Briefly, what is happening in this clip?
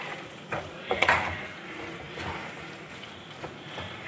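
A wooden spatula stirs and scrapes chicken frying in thick masala paste in a nonstick pan, over a low sizzle. Irregular scrapes and knocks on the pan come throughout.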